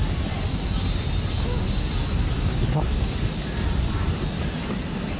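Outdoor ambience dominated by wind rumbling on the microphone, under a steady high insect drone. A brief pitched sound stands out about three seconds in.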